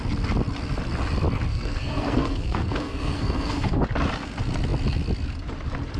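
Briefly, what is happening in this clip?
Mountain bike riding fast down a dirt trail: wind rushing over the camera microphone, with tyre rumble and chattering rattle from the bike over the rough ground.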